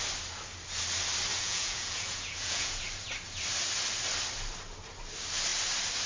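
Large clear plastic bag rustling and crinkling in repeated bursts as it is shaken open and handled.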